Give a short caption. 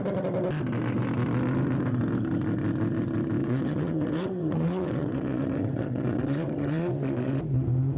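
Turbocharged 20B three-rotor rotary engine of a drag-racing Mazda6 SP revving up and down, heard in several spliced clips that cut off suddenly.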